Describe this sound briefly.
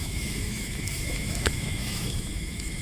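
Steady high-pitched chirring of night insects such as crickets.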